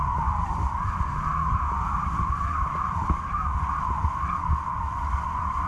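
Wind buffeting a camera mounted on a kiteboarding kite's lines: a low, uneven rumble with a steady, slightly wavering whine over it.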